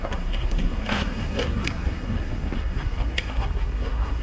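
Close-up chewing and crunching of a crisp tré salad of fermented pork skin and ear, with many short sharp crunches and clicks while eating.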